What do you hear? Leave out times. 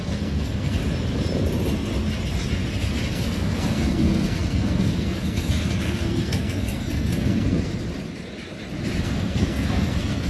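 Freight train of boxcars rolling past.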